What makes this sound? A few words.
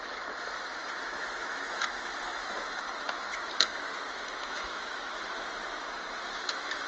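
rain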